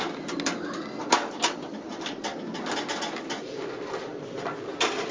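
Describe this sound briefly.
Metal clanks and clicks of a Coleman two-burner camp stove being closed up and packed away: the grate and lid coming down and the latches snapping shut, with several sharp knocks.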